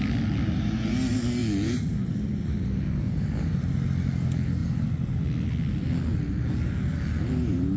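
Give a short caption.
Motocross dirt bikes' four-stroke engines running and revving on the track, their pitch rising and falling as the riders work the throttle.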